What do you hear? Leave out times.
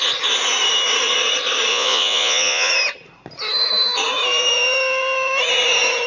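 Warthog squealing in distress while a leopard holds it down.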